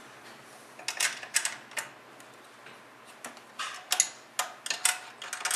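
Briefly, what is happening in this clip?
Wrenches working the rear axle carrier bolts and nuts of a Mini Hunter 60 mini ATV as they are loosened, giving irregular bursts of small metallic clicks and ticks. The bolts are being slackened so the chain tension can be adjusted.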